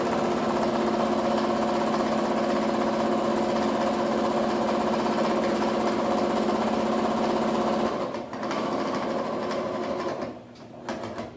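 Electric sewing machine running steadily as it top-stitches a fabric strip onto a terry hand towel. It pauses briefly about eight seconds in, runs again, and stops about ten and a half seconds in, followed by a few light clicks.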